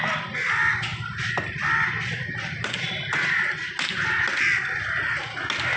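A large knife chopping paarai (trevally) on a wooden block, sharp strokes at an irregular pace of about one a second, with crows cawing repeatedly.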